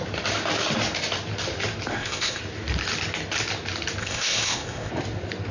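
A run of irregular light clicks and rustles, with one sharper, louder knock about four and a half seconds in.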